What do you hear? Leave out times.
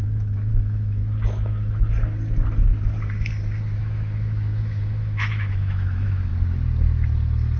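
A car's engine running and its drive noise heard from inside the cabin while driving slowly, a steady low drone that shifts pitch a little as it changes speed.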